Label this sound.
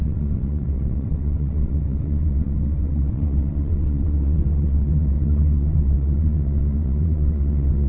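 car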